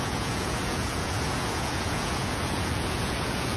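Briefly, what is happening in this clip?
Loud, steady rush of muddy floodwater pouring through an opened dam gate and down the spillway.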